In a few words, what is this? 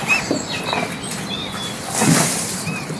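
broom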